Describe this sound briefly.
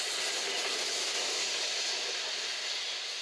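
Container freight train running past close by, its wheels clattering over the rail joints with a loud hiss of steel on rail.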